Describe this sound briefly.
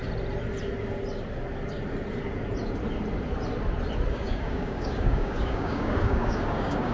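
Birds chirping now and then over a steady low outdoor rumble.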